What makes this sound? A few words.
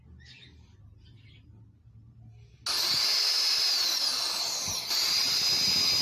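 electric drill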